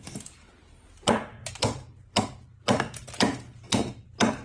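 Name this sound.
wood carving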